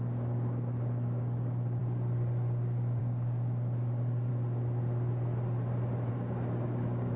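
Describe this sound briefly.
Twin piston engines and propellers of a Cessna 310Q droning steadily at cruise power, heard inside the cabin.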